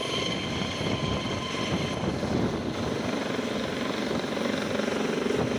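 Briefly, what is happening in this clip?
Helicopter with a shrouded fenestron tail rotor lifting off a helipad and climbing away: steady turbine whine over the rush of the rotors, slowly growing louder.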